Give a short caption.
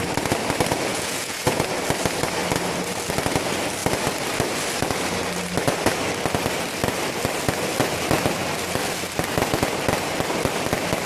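Fireworks show with shells bursting overhead in rapid succession: a dense, continuous crackling and popping.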